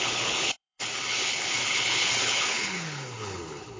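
Oster countertop blender motor running steadily as it purées a tomato and chile sauce, with a brief silent gap about a second in. Near the end it is switched off and spins down, the whine falling in pitch as it slows.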